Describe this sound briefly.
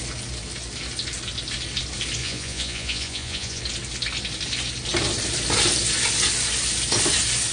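Sliced mushrooms with shallot and garlic frying in oil in a wok, sizzling steadily.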